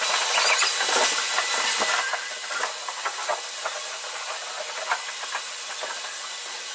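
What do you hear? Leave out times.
Shop vac running with a steady hiss and scattered small clicks at the nozzle.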